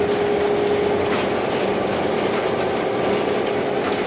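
Diesel locomotive running underway, heard from inside its cab: a steady engine drone with a constant hum and a few faint clicks from the wheels and track.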